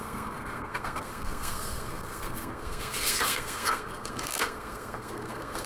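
Paper rustling and crinkling as a handmade paper booklet is handled and its pages turned, with a few sharper crackles near the middle.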